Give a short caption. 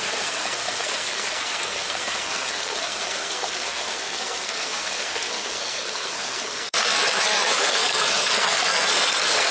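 Water of a pondless waterfall splashing and trickling over stones into a small rock basin, a steady rush that abruptly grows louder or quieter several times.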